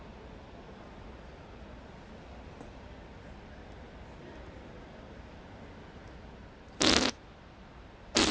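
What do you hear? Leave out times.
Steady background hum of a large exhibition hall.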